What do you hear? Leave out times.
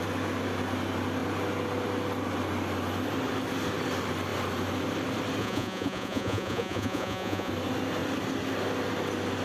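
Plasser & Theurer Unimat split-head track tamping machine running: a loud, steady mechanical noise with a low hum underneath.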